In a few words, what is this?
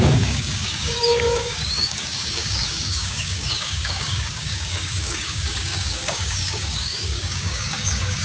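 birds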